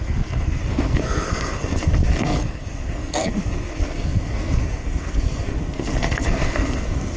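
Mountain bike descending a rocky dirt singletrack: wind rushing over the microphone with a steady low rumble, and scattered knocks and clatters as the tyres and frame rattle over stones.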